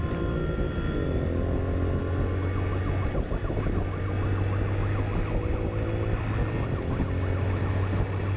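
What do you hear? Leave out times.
Police motorcycle engine at speed, rising in pitch again and again as it accelerates through the gears, over heavy wind and road noise. A two-tone siren alternates between two high notes on and off.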